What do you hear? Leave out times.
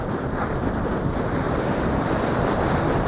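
Air rushing over the microphone of a keychain camera riding on a Wing Wing Z84 flying wing.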